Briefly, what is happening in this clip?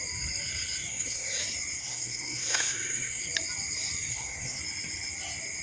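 A steady, high-pitched chorus of crickets and other night insects, sounding at several pitches at once.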